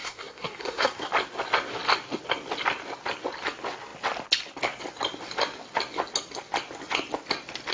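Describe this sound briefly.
Close-miked wet chewing and biting of sausage skewers coated in spicy tteokbokki sauce: a steady run of mouth clicks and smacks.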